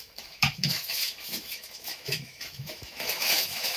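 Plastic poly mailer bag crinkling and rustling as it is cut with scissors and pulled open by hand, in short irregular crackles and soft handling thumps.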